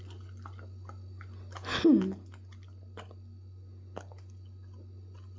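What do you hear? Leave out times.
Soft chewing and crunching of crispy scorched rice (nurungji) scraped from the bottom of a cast iron pot, faint and irregular over a steady low hum.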